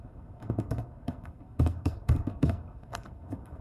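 Keys being typed on a computer keyboard: faint clicks in short, irregular bursts.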